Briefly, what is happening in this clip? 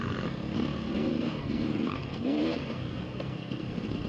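Dirt bike engines revving up and down over and over as they ride a twisting trail.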